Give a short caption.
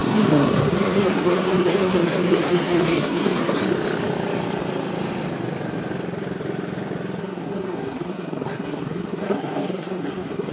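Mini ATV's small engine running steadily.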